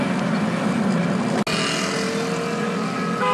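Steady engine and road noise inside a taxi's cabin moving through motorbike traffic, with a click and brief dropout about one and a half seconds in. A horn sounds once, briefly, near the end.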